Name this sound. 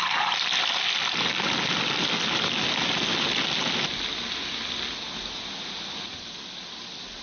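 frying oil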